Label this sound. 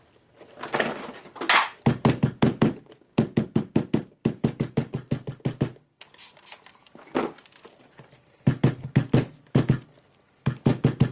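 mallet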